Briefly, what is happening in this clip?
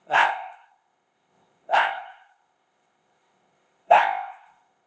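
Small dog barking.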